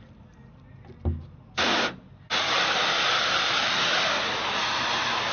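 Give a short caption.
Garden-hose spray nozzle squeezed on and off, its water jet hissing against the mesh of a silk-screen printing screen as the exposed stencil is washed out.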